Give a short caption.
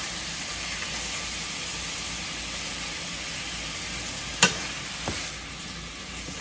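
Ground wild hog meat sizzling steadily in a hot nonstick skillet as it is stirred and broken up with a silicone spoon.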